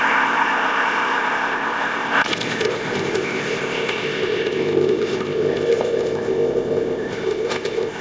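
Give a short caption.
ATV engine running at steady, high revs.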